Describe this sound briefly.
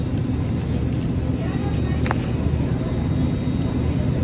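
Steady low rumble of supermarket background noise.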